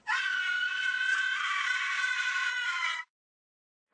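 A long, high-pitched scream that starts about a quarter second in, holds steady for about three seconds and cuts off suddenly.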